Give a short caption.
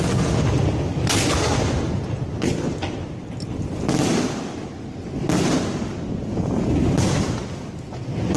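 Fireworks mortars firing and bursting at close range.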